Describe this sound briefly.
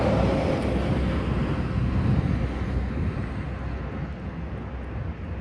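Distant jet airliner on approach, a steady rushing rumble mixed with road traffic noise.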